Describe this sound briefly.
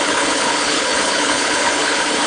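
Electric stand mixer running steadily at a constant speed, beating cake batter after flour has been added.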